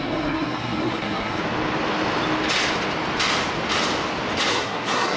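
Boeing 777-300ER's GE90-115B jet engines running, a steady roar. About halfway through, a regular clatter of short strokes, about two a second, starts over it.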